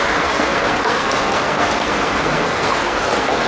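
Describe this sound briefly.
Steady rain falling, a dense even hiss with scattered sharper ticks of single drops.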